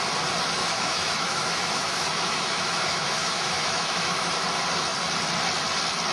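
Steady, even hiss with no distinct engine tone or rhythm, holding the same level throughout.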